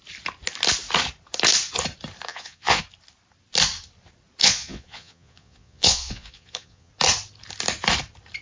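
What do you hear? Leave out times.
Thick slime being squeezed, pressed and stretched by hand. It gives irregular clusters of sharp, sticky crackles and pops, with short pauses between handfuls.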